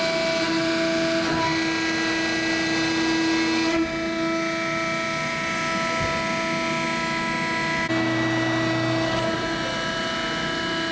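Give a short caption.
Cincinnati CNC hydraulic press brake running.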